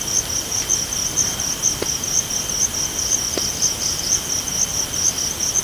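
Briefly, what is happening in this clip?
A chorus of night insects chirring without a break: a high, rapid pulsing trill over a steadier high tone.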